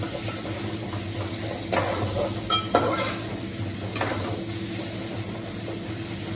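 Garlic paste and spices sizzling steadily in hot oil in a metal kadai while a metal utensil stirs and scrapes against the pan, with a few sharper scrapes about two to four seconds in.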